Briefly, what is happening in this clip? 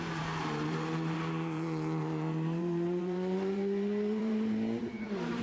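Small hatchback rally cars, a Renault Clio first, revving hard through a tight bend one after another. The engine pitch drops repeatedly on braking and downshifts and climbs again as each car accelerates away.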